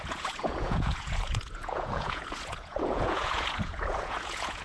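Wind buffeting the microphone in uneven gusts, over water lapping and sloshing in the shallows.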